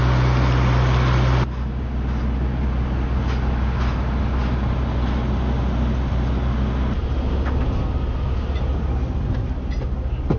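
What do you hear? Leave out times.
Heavy construction machinery running loudly.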